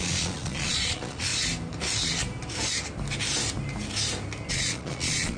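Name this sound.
sandpaper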